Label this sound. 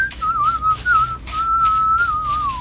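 whistling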